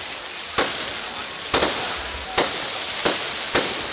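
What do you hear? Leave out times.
Fireworks display.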